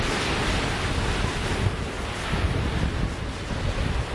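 Small waves breaking and washing up the shore in a steady surf, with wind buffeting the microphone as a low rumble.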